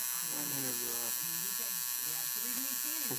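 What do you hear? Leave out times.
Tattoo machine buzzing steadily as its needle works ink into the skin of the chest.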